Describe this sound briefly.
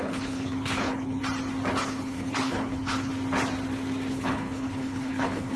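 Pillow fiber-filling machine running with a steady motor and blower hum while fiber is blown through the nozzle into a pillow case. About a dozen short, irregular swishes and knocks sound over the hum as the pillow fills.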